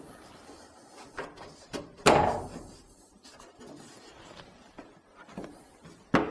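Quarter-inch MDF panels knocking against a contractor table saw's steel cabinet as their rare-earth magnets snap them into place: a few light clicks, then two sharp knocks, one about two seconds in and one near the end.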